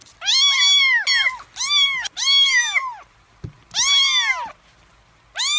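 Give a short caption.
Three-week-old kittens meowing with hunger before a feed.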